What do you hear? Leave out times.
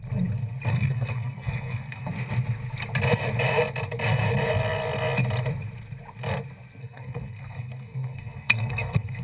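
Water rushing and splashing along the hull of a small sailboat under sail, with a steady low rumble of wind on the boat-mounted camera and several louder surges of spray.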